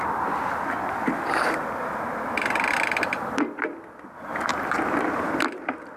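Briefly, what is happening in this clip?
Bicycle rolling along a city street: steady tyre and wind noise.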